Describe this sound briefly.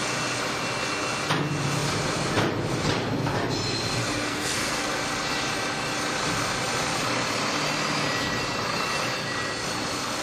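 Heavy machinery running steadily: the A-Ward MiTilt container tilter's hydraulics at work.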